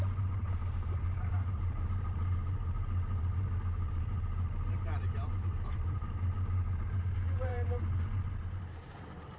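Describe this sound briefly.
Boat's outboard motor running at a steady speed.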